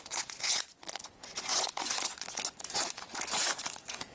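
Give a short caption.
Foil-plastic wrappers of Upper Deck MVP hockey card packs being torn open and crinkled by hand, in irregular bursts of rustling and tearing.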